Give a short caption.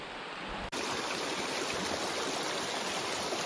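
Creek water rushing steadily over rocks in a shallow, fast-flowing trout stream.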